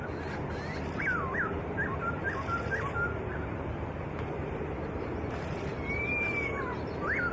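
Black-throated laughingthrush singing: a run of short, sharp whistled notes that swoop up and down, then one long clear whistle about six seconds in, followed by more quick notes near the end.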